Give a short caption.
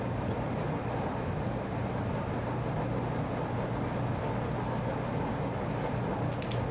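A few clicks and knocks from hand tools, a folding hex-key set and a screwdriver, working at the cord entry of a DeWalt angle grinder.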